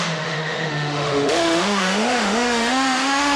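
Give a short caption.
Competition car engine at full throttle, very loud, its pitch climbing and dropping again and again as the driver works through the gears and lifts for the bend.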